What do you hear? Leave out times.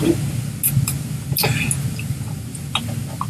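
Scattered soft clicks and wet smacks from a person signing in sign language: hands meeting and lip and tongue noises, over a steady low electrical hum.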